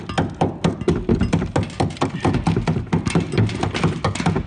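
Hammer rapidly and repeatedly striking the rusted steel underbody of a Mercedes Vito van, several sharp blows a second, knocking loose flaking rust scale to show how rotten the metal is.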